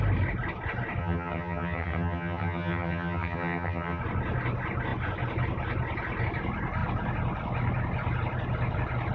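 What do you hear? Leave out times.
1982 Chevrolet K5 Blazer's 6.2-litre V8 diesel cold-starting on its glow plugs: a faint wait with a click.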